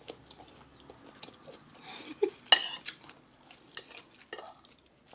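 Metal forks and spoons clinking and scraping against plates and a glass bowl during a meal, in scattered soft clicks with one louder clatter about two and a half seconds in.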